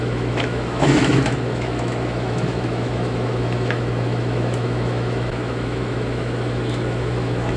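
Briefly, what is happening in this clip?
Juki high-speed industrial lockstitch sewing machine stitching fabric.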